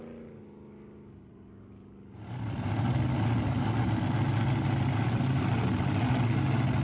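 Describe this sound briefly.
Drag racing car engines at full loudness in several cuts.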